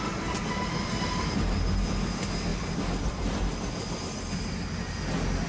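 Military helicopter's turbine engine and rotors running, a steady low rumble.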